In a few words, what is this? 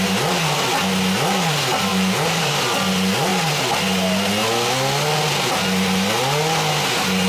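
race car engine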